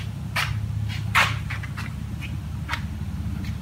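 Wooden kinetic sculpture running, its plywood wheels and mechanism giving faint, irregular light clicks and taps over a low steady hum.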